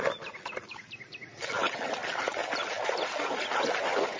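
Hands swishing and scrubbing a plastic toy in a tub of muddy, soapy water, with a steady splashing that starts about one and a half seconds in. Birds chirp faintly before the splashing begins.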